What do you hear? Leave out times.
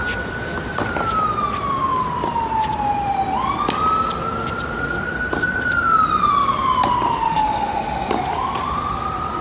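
Tennis balls struck by rackets in a baseline rally.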